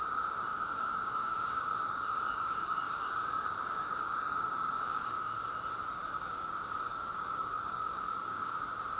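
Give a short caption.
Chorus of Brood X periodical cicadas: one steady, unbroken droning whine, with a fainter, higher pulsing buzz over it.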